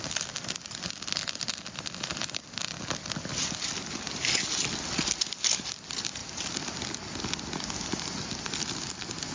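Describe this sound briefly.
Dry oak and bay leaves catching and burning in a freshly lit campfire lay of stacked sticks: a steady, dense crackling full of small irregular snaps as the flames spread through the tinder.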